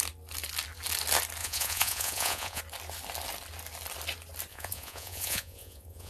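Clear plastic packaging and the paper-covered canvas of a diamond painting kit crinkling and rustling as they are handled and rolled up, dying away about five and a half seconds in. A steady low hum runs underneath.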